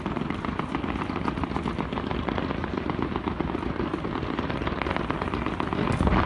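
Fireworks fired in rapid succession: a dense, steady stream of quick pops and crackles. Heavier, louder booms start about five and a half seconds in.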